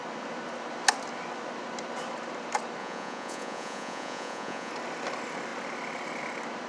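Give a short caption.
Small sharp clicks and taps of a twist-lock receptacle, its wires and a screwdriver being handled at an electrical box.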